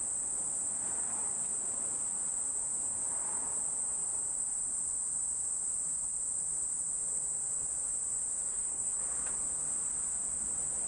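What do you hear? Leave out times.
Insects calling in a steady, high-pitched, unbroken chorus.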